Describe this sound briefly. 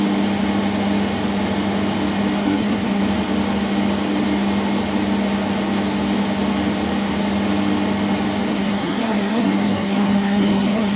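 Steady low hum inside a 2012 SMW traction elevator car as it travels up one floor, one low tone held throughout with a fainter, intermittent tone above it.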